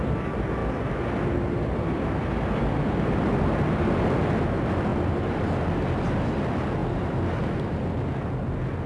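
Airbus A380's four Rolls-Royce Trent 900 turbofan engines passing low overhead: a deep, steady jet rumble and rush. It swells slightly toward the middle and eases off near the end as the aircraft moves away.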